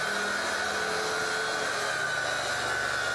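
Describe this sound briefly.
Table saw switching on abruptly, triggered by an automatic sensor.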